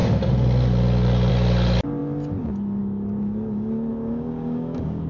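BMW M2 F87 engine heard in two clips cut together. First it runs loud at a steady high pitch for about two seconds. Then, with an abrupt cut, it is quieter, its pitch falling, holding and rising again as the revs change.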